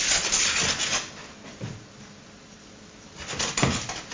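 Butter with dried rosemary crackling and sizzling in a frying pan, in two spells: the first dies away about a second in, and a shorter one comes near the end as the pan is handled.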